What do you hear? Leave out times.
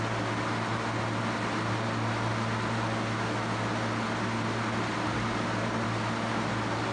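R160 subway train standing at the platform with its doors open, its air conditioning and onboard equipment giving a steady, unchanging hum.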